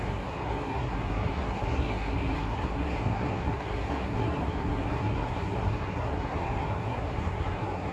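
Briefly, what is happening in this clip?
Tokyo Metro 15000 series subway train running between stations, heard inside the passenger car: steady rolling and wheel-on-rail noise with a faint steady whine.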